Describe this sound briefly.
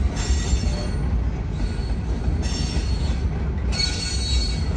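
Loaded hopper cars of a gravel train rolling past with a steady low rumble.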